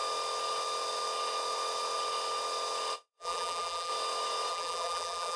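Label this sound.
metal lathe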